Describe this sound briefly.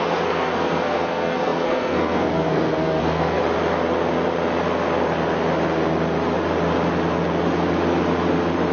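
Airboat engine and propeller running at speed, a loud steady drone whose pitch rises and falls several times as the revs change, over a rushing noise of air and water.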